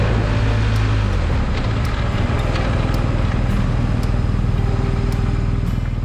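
Motorcycle engine running while riding, with a steady rush of wind and road noise over it; the engine note steps down about one and a half seconds in.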